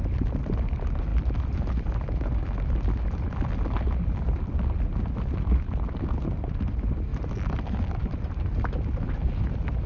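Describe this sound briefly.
Molten lava flowing: a steady deep rumble with scattered crackles and pops throughout.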